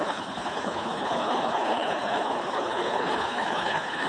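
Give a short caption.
LHB coaches of an express train passing at high speed: loud, steady noise of steel wheels running over the rails.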